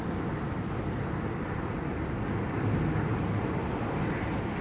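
Steady road and engine noise heard inside a car driving at highway speed, a constant low rumble with hiss.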